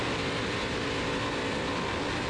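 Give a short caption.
Dirt-track race car's engine running hard at speed on a qualifying lap, heard from inside the cockpit: loud and steady, with brief dips in its upper hiss a few times.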